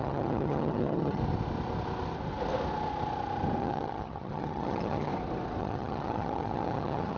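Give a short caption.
Small go-kart engine running hard at racing speed. Its pitch falls off and climbs back several times as the kart lifts for corners and accelerates out.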